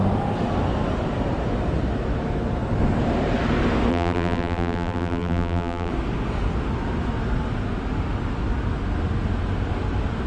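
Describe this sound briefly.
Diesel truck driving on the road: steady engine and road noise.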